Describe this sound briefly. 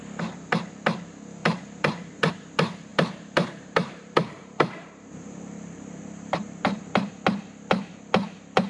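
A hammer driving nails into pallet-wood boards.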